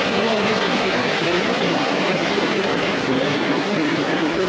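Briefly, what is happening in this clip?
Steady rush of running water, an even hiss with no breaks.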